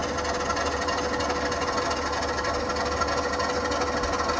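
Drive motor of a Walthers 90-foot HO-scale motorised turntable running steadily with an even hum as the bridge rotates.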